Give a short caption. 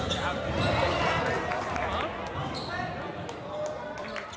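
Basketball game sound in a gym: a crowd shouting and cheering in swells, with a basketball bouncing on the hardwood floor.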